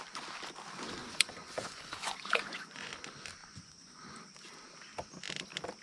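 Water splashing as a hooked smallmouth bass thrashes at the surface beside a kayak, with scattered small clicks and knocks.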